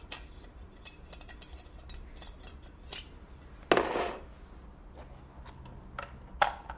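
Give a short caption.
Handling sounds of camping gear on a wooden floor: scattered light clicks and taps.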